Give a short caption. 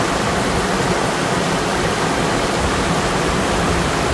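Mountain stream water rushing steadily over a two-tiered sliding cascade on bare bedrock slabs, an even hiss of falling water.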